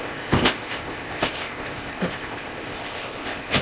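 Cardboard LEGO set boxes being handled and set down: a few short knocks and rustles over a steady background noise.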